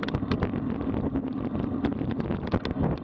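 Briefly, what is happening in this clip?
Wind rushing over the microphone of a bike-mounted camera on a road bicycle moving at speed, over a steady rumble of tyres on the road. Frequent small knocks from road vibration run through it.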